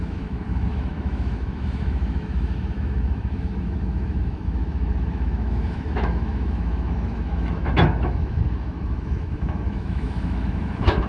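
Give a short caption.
Crawler excavator's diesel engine running in a steady low rumble, with wind on the microphone.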